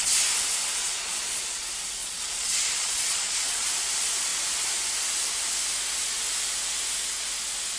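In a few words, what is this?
steam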